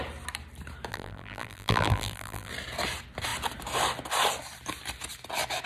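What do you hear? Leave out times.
Small ink pad rubbed and dabbed along the torn edges of a piece of paper to darken them, with irregular paper rustling and scraping.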